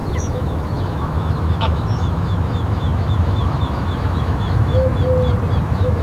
Soundscapes > Nature
a year river and village - river Meuse and village Bokhoven in 12 months VER 2
My audio presentation is about the village Bokhoven and the Meuse river presented in 12 months from January to December in 12 nature tracks. This is about a beautiful area, a part of the fragile wetland delta from the Netherlands, and is only 100 km from the North-Sea coast. Here is where I have made hundreds of recordings the past 15 years. What I hope and wish is that our grandchildren's grandchildren will still be able to enjoy this, in the flesh, but that is up to us. explanatory list Here is my audio document of all the seasons over many years of Bokhoven and its surroundings.